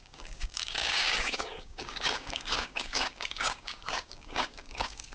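A crisp bite into a whole raw red onion, then crunching as it is chewed. The first crunch is the longest, lasting from about half a second to one and a half seconds in, followed by many short, sharp crunches.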